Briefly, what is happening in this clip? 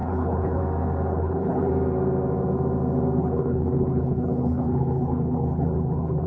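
Large gongs played continuously with soft mallets: a dense, steady wash of overlapping ringing tones that slowly shift and swell, with no sharp strikes.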